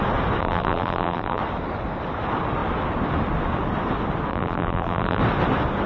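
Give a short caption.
Wind rushing over the microphone of a moving bicycle.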